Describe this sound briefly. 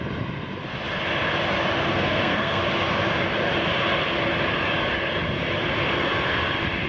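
Boeing 737-8 MAX's CFM LEAP-1B turbofan engines running as the jet taxis onto the runway.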